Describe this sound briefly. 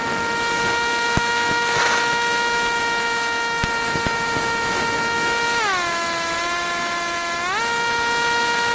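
RC flying wing's propeller motor heard through its onboard camera.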